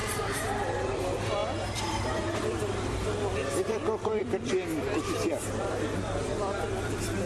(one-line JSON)
{"title": "kosice, furca (dargovskych hrdinov)", "date": "2010-08-26 19:35:00", "description": "man explaining his theory why there must be at least 1000 pubs (krcmy) in kosice and wondering how all of 'them' survive", "latitude": "48.74", "longitude": "21.28", "timezone": "Europe/Kiev"}